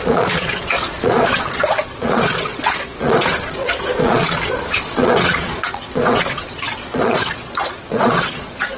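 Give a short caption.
Consul CWB09AB 9 kg top-load washing machine agitating an empty tub: water sloshing and splashing in a steady rhythm with each back-and-forth stroke of the agitator. This is the slow, gentle agitation of the duvet (Edredom) program.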